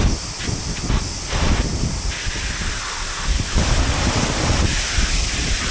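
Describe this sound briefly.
Waterfall pouring into a plunge pool: a steady rush of falling water, with wind buffeting the microphone in uneven low gusts.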